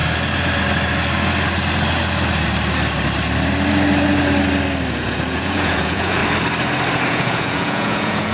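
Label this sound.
tractor engine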